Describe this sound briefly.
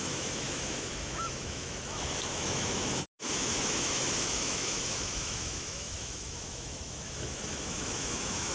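Sea surf on a sandy beach: small waves breaking and foam washing over the sand in a continuous rushing noise.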